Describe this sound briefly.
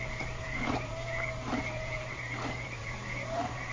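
A frog chorus: a steady, fast-pulsing high trill throughout.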